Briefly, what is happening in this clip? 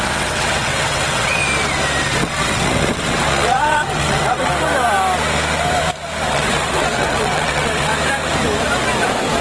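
Engine of a small homemade trial tractor running under load as it crawls through deep mud.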